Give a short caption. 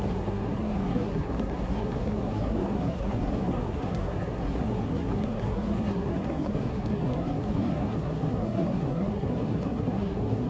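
Airbus A320 engines at takeoff thrust heard inside the cabin: a loud, steady noise with a deep rumble through the takeoff roll and initial climb.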